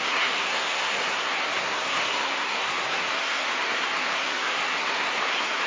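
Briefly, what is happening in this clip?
Steady rushing of river water, an even hiss that does not change, with three faint clicks along the way.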